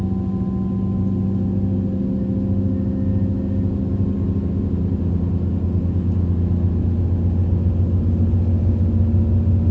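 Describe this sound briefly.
Diesel regional train heard from inside while running.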